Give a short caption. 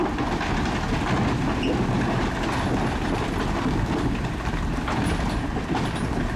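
Komatsu crawler bulldozer at work.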